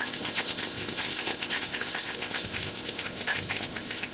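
Battered red pepper and mushroom pieces deep-frying in a pot of hot oil: a steady sizzle full of small crackling pops.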